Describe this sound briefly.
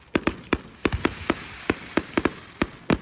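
Fireworks display: shells bursting in a fast, uneven run of sharp bangs and crackles.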